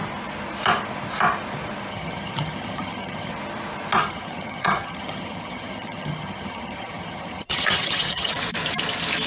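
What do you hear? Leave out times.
A few sharp knocks.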